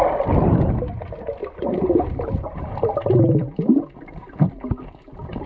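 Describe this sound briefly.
Muffled underwater noise through a camera's waterproof housing: water moving and gurgling, with bubbling, rising and falling as the diver swims down along the reef.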